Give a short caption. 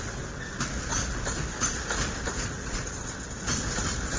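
Container freight train's loaded flat wagons rolling past close by.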